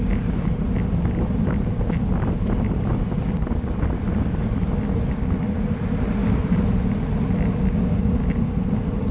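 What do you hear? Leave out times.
Steady, heavy wind rumble on a bike-mounted camera's microphone while riding at speed with a group of road cyclists.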